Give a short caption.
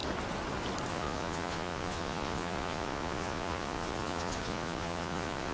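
Steady rain: an even hiss with many small drop ticks scattered through it.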